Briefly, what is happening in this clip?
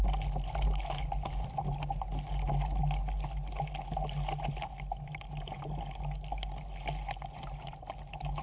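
Lake water splashing and sloshing over a swamped Sabot sailing dinghy, with wind rumbling on the microphone.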